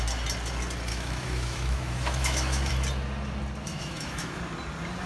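A motor vehicle engine running steadily with a low hum that drops away about three and a half seconds in, with a few light clicks partway through.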